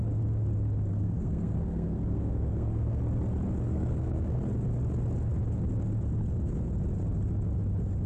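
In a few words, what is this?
motorcycle engine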